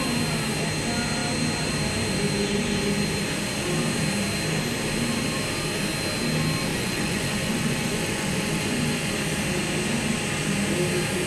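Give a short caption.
Saeyang micromotor handpiece driving a rotary FUE punch, running steadily with a constant thin high whine over a hiss as it cores out beard follicles.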